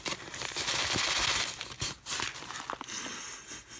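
A freeze-dried meal pouch crinkling as it is handled, in a few short rustling bursts, loudest about a second in, then quieter.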